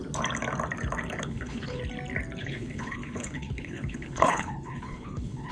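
A drink poured in a thin stream into a glass mug, splashing and filling for about four seconds, with a sharp click near the end.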